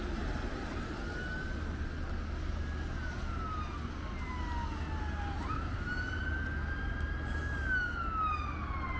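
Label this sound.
siren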